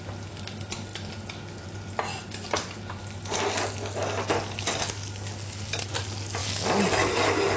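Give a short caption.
Slices of calf's liver frying in sage butter and olive oil in a pan, sizzling steadily.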